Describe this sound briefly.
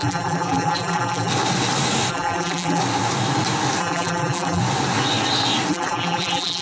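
Steady storm wind noise.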